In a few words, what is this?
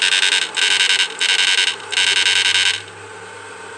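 power inverter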